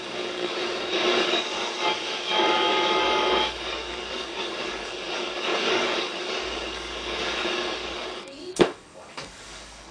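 Wards Airline 8-band AM/FM/CB portable radio being tuned across its dial: static rising and falling in surges, with fragments of stations and steady whistling tones where signals come in. A sharp click comes about nine seconds in, after which the sound drops away.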